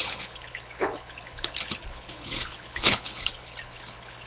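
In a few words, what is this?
filter media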